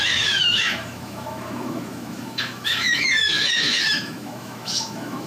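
Normal grey cockatiel vocalizing: two raspy, wavering calls, each about a second long, one at the start and one about two and a half seconds in.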